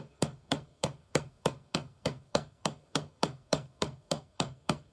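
Gloved fingers tapping steadily on the bottom of an upturned plastic yogurt cup full of acrylic pouring paint, which sits on a canvas: even, sharp taps at about four a second.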